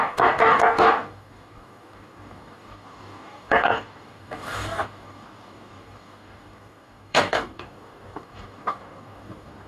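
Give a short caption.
Chinese cleaver knocking and scraping on a wooden chopping board, with scattered single cuts.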